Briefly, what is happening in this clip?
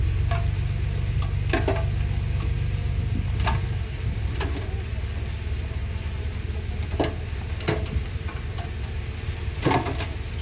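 Small crawler bulldozer's diesel engine running steadily under load.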